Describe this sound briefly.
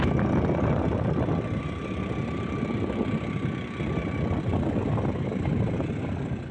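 A vehicle's engine running steadily while on the move.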